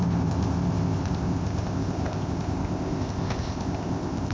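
Rain falling on a river's surface: a steady hiss of drops with scattered sharp ticks, two of them stronger about two and four and a half seconds in, over a heavy low rumble.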